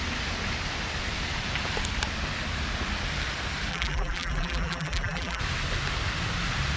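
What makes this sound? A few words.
water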